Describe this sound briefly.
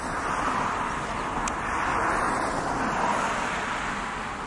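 Jet engine noise from an Airbus A350-1000's Rolls-Royce Trent XWB-97 turbofans in flight overhead.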